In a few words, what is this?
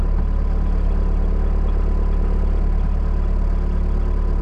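diesel engine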